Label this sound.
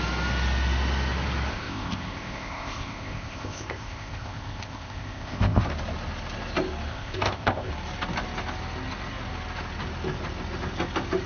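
garbage truck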